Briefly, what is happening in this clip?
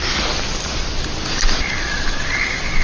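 Spinning reel being cranked to retrieve a lure, with scattered light clicks and knocks from handling the rod.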